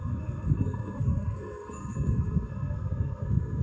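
Steady background noise: a low, uneven rumble with faint steady tones above it.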